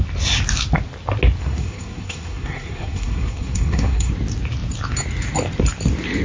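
A cat chewing on a piece of breaded chicken: faint, irregular clicks and smacks of chewing.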